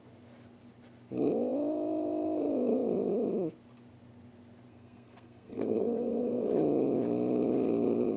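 Tortoiseshell cat giving two long, low warning growls, each wavering up and down in pitch; the first lasts a little over two seconds, the second, starting about five and a half seconds in, nearly four.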